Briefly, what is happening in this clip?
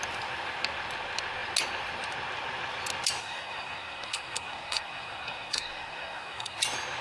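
Locking pliers clicking and slipping on a car battery terminal nut that is being rounded off: sharp metallic clicks at irregular intervals, a few much louder than the rest, over a steady low hiss.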